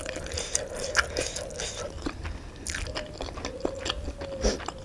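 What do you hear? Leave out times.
Close-up wet chewing and lip smacks of spicy fried noodles, many sharp clicks.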